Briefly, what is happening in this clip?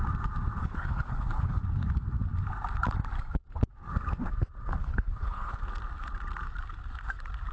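Muffled underwater noise picked up by a camera submerged in a waterproof housing.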